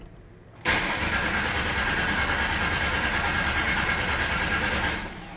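Car engine catching suddenly about a second in and running for about four seconds on starting fluid sprayed into the intake, then dying away. With the fuel pump relay pulled, the engine gets no fuel from the tank, so it runs only on the fluid: the sign of a bad fuel pump or no-fuel condition.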